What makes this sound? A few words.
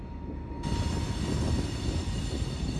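diesel locomotive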